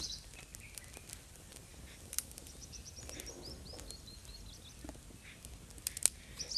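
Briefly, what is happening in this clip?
A bird singing a fast, high trill that drops in pitch at its close.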